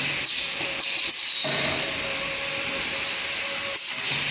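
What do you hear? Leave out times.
Paper tray forming machine running: a steady hum.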